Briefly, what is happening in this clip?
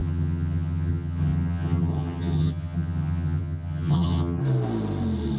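BMW E46 3 Series convertible's inline-six engine idling steadily.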